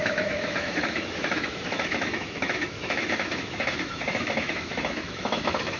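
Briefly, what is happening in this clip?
Container freight train passing close by: the sound builds as the train approaches.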